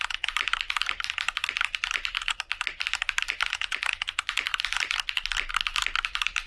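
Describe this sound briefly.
Continuous fast typing on a Tofu65 mechanical keyboard fitted with Zaku switches lubed with 205g0 and GPL 106, an aluminum plate, lubed screw-in stabilizers and GMK doubleshot ABS keycaps.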